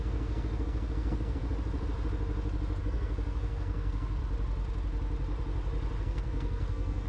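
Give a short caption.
Off-road vehicle engine running steadily at low speed.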